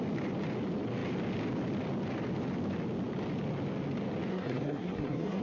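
A large blaze of flames burning with a steady rushing noise, with no separate blasts.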